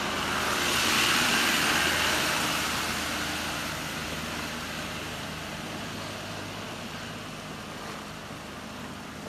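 A truck drives past through deep floodwater, its engine running and the water rushing and splashing around its wheels. It is loudest about a second in and fades as the truck moves away.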